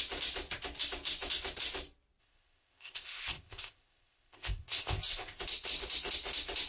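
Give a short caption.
1940 Royal Signet manual typewriter being typed on.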